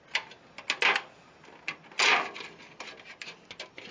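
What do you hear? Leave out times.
Clear plastic pie-crust lid crackling and clicking as it is pried off the rim of a foil pie tin.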